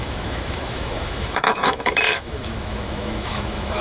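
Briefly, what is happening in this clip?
Metal sampler plunger set down on a hard table.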